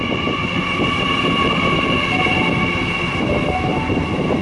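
10-car Hyundai Rotem D set double-deck electric train passing through at speed: a loud, steady rumble of wheels on rail with several steady high-pitched tones over it.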